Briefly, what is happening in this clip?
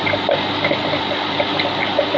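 Aquarium water trickling steadily with many small irregular splashes, as from the tank's filter circulation.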